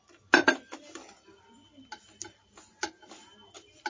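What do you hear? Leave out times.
Hand mixing flour and yeast water in a stainless-steel bowl: irregular light clinks and taps of fingers and the bowl.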